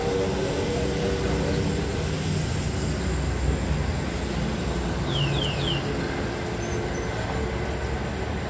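Heavy diesel construction machinery running: a steady low rumble with engine hum, and three quick high squeaks about five seconds in.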